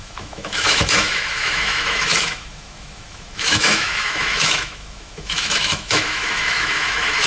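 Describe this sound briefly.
A rotary telephone being dialled.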